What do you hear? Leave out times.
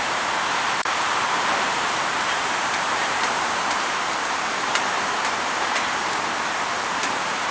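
Steady noise of city road traffic, with a few faint ticks scattered through it.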